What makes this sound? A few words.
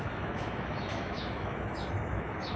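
bird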